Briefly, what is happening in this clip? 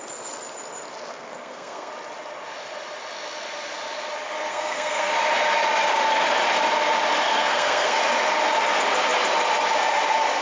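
Trains passing through a station at speed.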